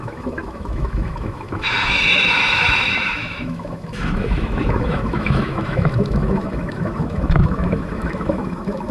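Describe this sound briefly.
Scuba diver's exhaled bubbles from the regulator heard underwater.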